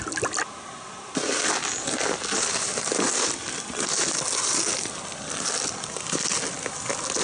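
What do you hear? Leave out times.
Water sloshing and lapping around an inflatable boat, with scattered small clicks and knocks.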